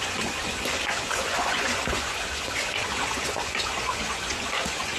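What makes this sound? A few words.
stones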